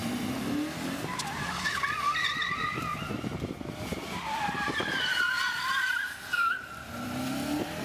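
Citroën Saxo VTS hatchback driven flat out through a cone slalom: the engine revs up and drops between gears, and the tyres squeal through the turns with a wavering high pitch. A short dip about six and a half seconds in comes as the car brakes for the next gate.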